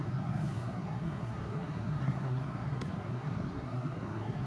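Steady low hum of an MG HS's 1.5-litre turbocharged four-cylinder engine idling, heard from inside the cabin.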